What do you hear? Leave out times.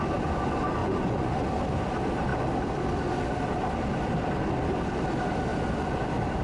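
Keihan Electric Railway train running at a steady speed, heard from inside the car.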